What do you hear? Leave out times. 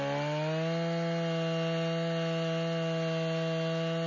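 Husqvarna 395XP two-stroke chainsaw on an Alaskan chainsaw mill, running at full throttle as it rips lengthwise through a log, its engine note sagging and recovering several times under the load of the cut.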